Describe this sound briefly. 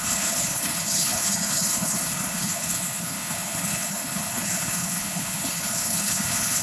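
Oxy-fuel torch flame hissing steadily as it heats a stack of steel horseshoes.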